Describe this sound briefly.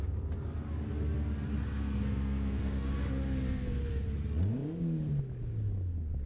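Formula Monza single-seater race cars passing at speed with their small engines revving hard, the pitch dropping sharply as each car goes by, several times.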